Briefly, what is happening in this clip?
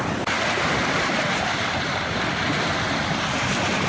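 Small waves washing up and breaking on a sandy shoreline, a steady surf wash, with some wind.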